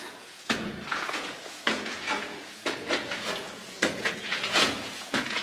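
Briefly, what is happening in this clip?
Footsteps on a rusted steel spiral staircase with diamond-plate treads.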